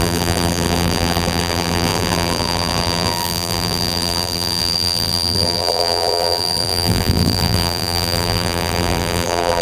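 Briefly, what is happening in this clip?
Heritage train of steam locomotive 3801 and Class 42 diesel 4201 passing slowly on the rails: a rumble builds as it approaches.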